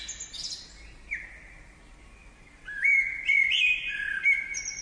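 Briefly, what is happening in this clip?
A songbird singing.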